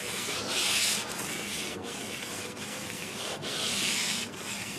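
Paper towel wet with isopropyl alcohol wiping back and forth over a car's painted door sill: several hissing rubbing strokes, cleaning the surface before adhesive sill trim is applied.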